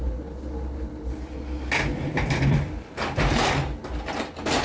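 A low steady hum, then from about two seconds in a run of loud, irregular knocking and scraping noises in uneven clusters.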